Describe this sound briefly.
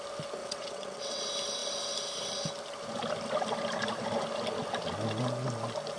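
Underwater breathing through a scuba regulator.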